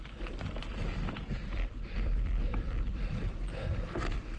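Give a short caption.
Mountain bike rolling fast along a dirt singletrack: tyre noise and bike rattle with a scattering of sharp clacks and knocks over bumps, under a steady wind rush on the microphone.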